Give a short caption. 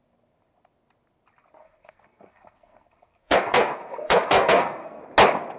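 A volley of seven shotgun shots at scaup over decoys.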